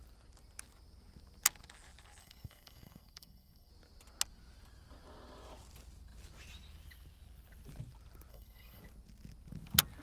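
Three sharp clicks or knocks, the loudest near the end, over a low steady rumble: fishing gear being handled in a jon boat while an angler flips a lure.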